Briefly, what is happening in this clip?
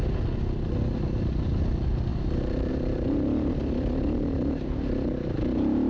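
Enduro dirt bike engine running hard under load, the revs rising and falling with the throttle as it rides.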